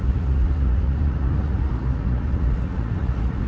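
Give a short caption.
Car driving along a road.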